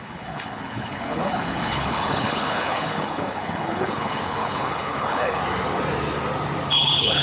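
Street traffic going by, growing louder as a vehicle draws near, then a short vehicle horn beep near the end.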